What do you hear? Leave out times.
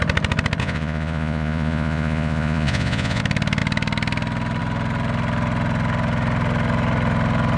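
Single-cylinder diesel engine of a Kubota walking tractor chugging steadily while it pulls a trailer loaded with rice sacks across a field.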